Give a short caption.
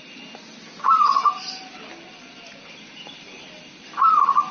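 Perkutut (zebra dove) singing.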